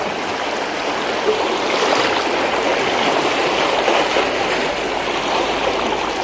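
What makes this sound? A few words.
waves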